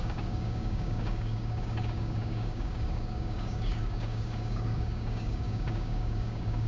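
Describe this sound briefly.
Airbus A330 airliner heard from inside the cabin: a continuous drone of jet engines and airflow, with a steady low hum and a fainter higher tone above it.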